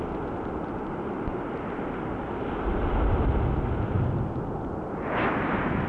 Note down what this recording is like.
two hydrophones hidden on seashore's sand